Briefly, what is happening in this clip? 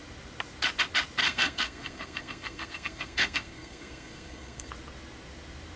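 Canon EF-S 18-55mm IS kit lens autofocus motor ticking and clicking in a quick rapid run as the lens drives to focus.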